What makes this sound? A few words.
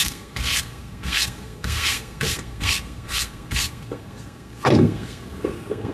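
rubbing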